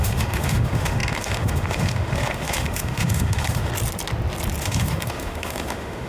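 A tabby cat chewing food from a plastic tray close by: a quick, uneven run of clicks and smacks over a low rumble. The chewing sounds stop about five and a half seconds in.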